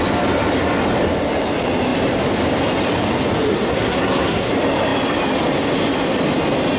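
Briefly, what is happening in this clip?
Freight train led by a GE C44-9W diesel locomotive approaching with its air horn blowing a steady chord.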